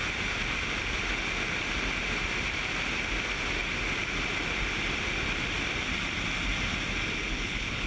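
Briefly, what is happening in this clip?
Steady rush of wind and road noise over a camera mounted on the outside of a moving car, with a low rumble underneath and no clear engine note.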